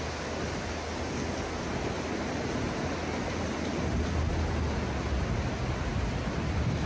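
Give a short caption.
Ocean surf washing ashore.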